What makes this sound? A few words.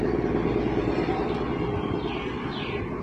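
engine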